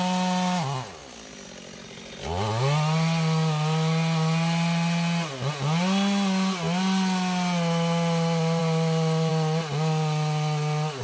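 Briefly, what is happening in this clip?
Stihl chainsaw cutting into the trunk of a standing teak tree at full throttle, its engine note steady under load.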